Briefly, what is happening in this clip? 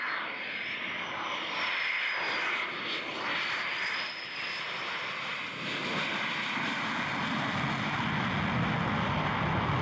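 Jet noise from a Boeing F/A-18 Hornet's twin turbofans passing low.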